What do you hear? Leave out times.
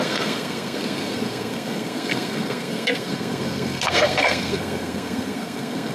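Metal tongs clinking and scraping on a non-stick camping pan and an enamel plate as pieces of cooked chicken are served: a handful of short, sharp clinks.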